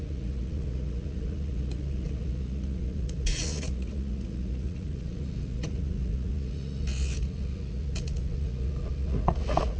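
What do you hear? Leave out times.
Plastic zip ties being pulled tight around motorcycle transmission gear shafts, each pull a short ratcheting zip, with light clicks of handling, over a steady low hum.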